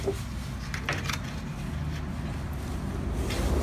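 Benchtop drill press running with a low hum, with a few light knocks as the J channel in its wooden jig is lined up under the bit. The hum grows louder near the end.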